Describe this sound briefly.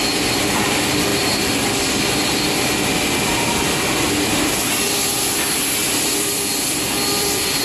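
Changfeng CF-DZ1625ATC1 CNC wood router cutting a circular ring from a wood panel: the spindle runs with a steady whine over a dense, even hiss of the bit cutting and the machine's extraction running, without pause.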